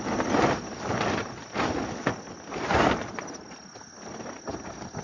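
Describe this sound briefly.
Plastic tarpaulin rustling and crackling in irregular bursts as it is pulled and spread over a dome tent.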